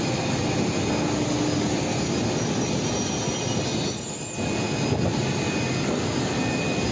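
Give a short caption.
Holztek Tectra 328 CNC panel saw running and sawing through a stack of wood panels.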